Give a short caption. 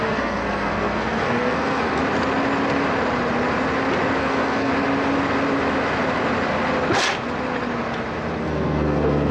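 Heavy diesel engines of farm machinery, tractors and a tracked excavator, running hard under load in deep mud.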